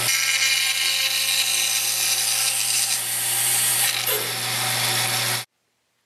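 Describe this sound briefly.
Band saw running and cutting through hardwood: a steady motor hum under a dense hiss of the blade in the wood.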